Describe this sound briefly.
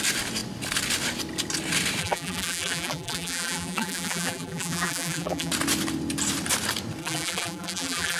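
Snowshoes crunching in snow, step after step at a steady walking pace.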